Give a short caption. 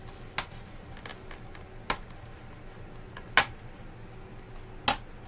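Sharp clicks and knocks of an HP Pavilion 15 laptop's case being handled and turned over on a work mat, about six of them at uneven intervals.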